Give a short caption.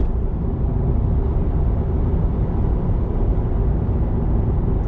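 Car cruising at a steady speed, heard from inside the cabin: a steady low rumble of tyre and road noise that does not change in level.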